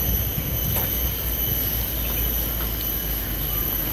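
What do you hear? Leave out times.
Steady high-pitched insect chorus that sounds in several high tones at once, over a constant low rumble.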